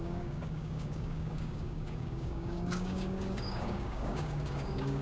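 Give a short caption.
Nissan 350Z's V6 engine being driven hard.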